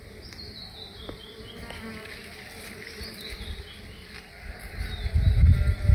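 Bee buzzing inside a squash blossom, faint at first, then loud and irregular in low bursts from about four and a half seconds in.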